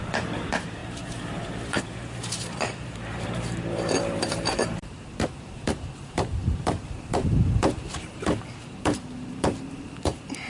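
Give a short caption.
Small hatchet striking a wooden pole again and again, chopping and notching it: sharp, irregular knocks in quick runs with short pauses between.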